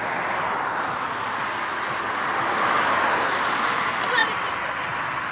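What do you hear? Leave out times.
Passing road traffic.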